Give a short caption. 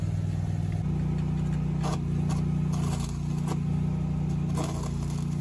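Forklift engine idling steadily.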